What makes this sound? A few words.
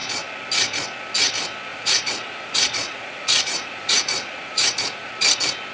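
wood filing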